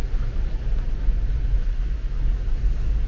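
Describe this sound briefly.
Steady low rumble of a car rolling slowly along a gravel road, heard from inside the cabin: tyre and road noise over the engine.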